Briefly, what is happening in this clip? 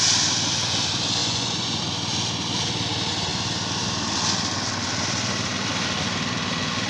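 Small engine-driven rice thresher running steadily.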